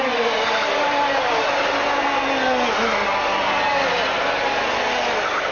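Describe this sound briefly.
Several Formula TKM 100cc two-stroke kart engines running on track, their notes overlapping and constantly rising and falling as the karts brake into and accelerate out of the corners.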